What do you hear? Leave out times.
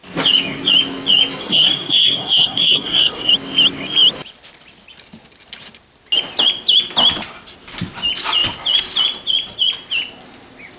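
A duckling peeping.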